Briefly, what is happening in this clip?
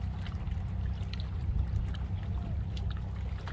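Cat lapping water from a plastic bowl, small wet clicks and splashes over a steady low wind rumble on the microphone.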